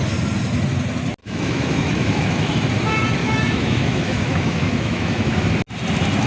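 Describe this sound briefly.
Vehicle traffic.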